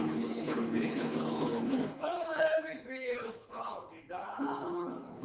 berlin, hobrechtstraße: mama bar - the city, the country & me: unknown folkie at mama bar
unknown folkie giving a concert at mama
the city, the country & me: may 6, 2008